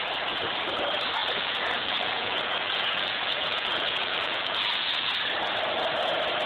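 Electric demolition hammer chiselling into rock, a loud, continuous din. A steady hum comes in near the end.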